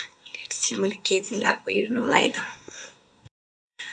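A woman talking softly to the camera for about three seconds. The sound then drops out to silence near the end, at a cut in the edit.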